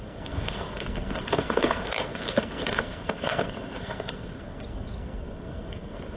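Plastic meal pouch crinkling and crackling as it is handled and opened, a quick run of sharp crackles lasting about three seconds, then quiet handling.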